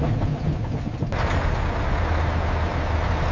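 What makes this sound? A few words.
rocket engine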